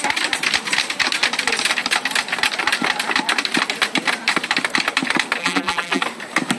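Rapid, irregular clatter of many weapons beaten against shields by a massed line of warriors, several knocks a second with no letup.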